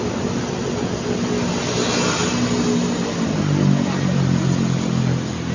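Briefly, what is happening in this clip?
Road traffic passing on a city street.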